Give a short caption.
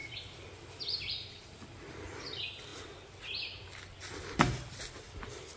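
Small woodland birds chirping, with many short high calls repeating through quiet outdoor ambience. A few scattered thumps of footsteps on the dirt forest trail come through.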